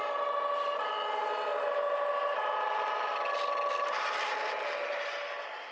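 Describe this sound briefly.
Several two-tone fire engine sirens sounding at once and out of step, each stepping back and forth between two pitches. Under them runs the scraping of model truck tyres over wood chips.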